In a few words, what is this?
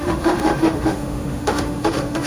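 spatula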